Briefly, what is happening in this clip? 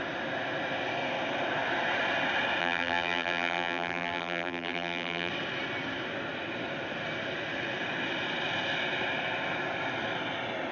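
Harrier jump jet's Rolls-Royce Pegasus turbofan running at hover thrust.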